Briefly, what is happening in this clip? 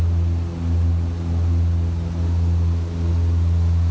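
Piston engines and propellers of a light twin-engine airplane running steadily at takeoff power, heard from inside the cabin through the takeoff roll and climb-out.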